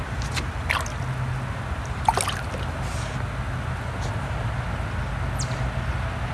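Dog wading in shallow lake water, stirring it with small splashes and drips, the sharpest about two seconds in, over a low steady hum.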